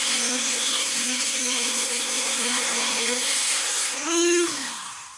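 Electric grinder running steadily under load against the steel body panel of a 1972 Chevy Nova, grinding out old trim nails. About four seconds in it comes off the work: the motor briefly speeds up, then winds down, and the sound cuts off abruptly.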